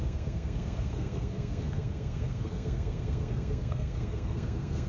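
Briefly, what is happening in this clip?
Engines and exhausts of classic Chevrolet square-body pickups rolling slowly past at low revs, a steady low rumble.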